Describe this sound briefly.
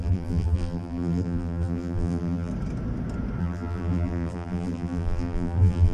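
Steady low rumble of a car driving at speed, tyre and road noise heard from inside the cabin.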